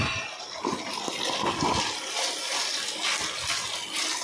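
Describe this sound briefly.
Cornflour-thickened chilli sauce bubbling and sizzling in a nonstick pan while a silicone spatula stirs it, with a few soft knocks and scrapes of the spatula against the pan.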